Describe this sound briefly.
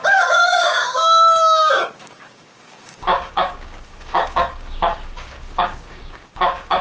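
Animal calls in turn.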